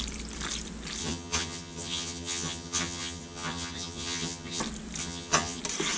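Spatula stirring and scraping through saucy noodles and ground beef in a frying pan, making irregular wet squishing and scraping, with a sharper knock about five and a half seconds in.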